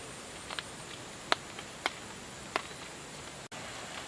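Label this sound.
clicks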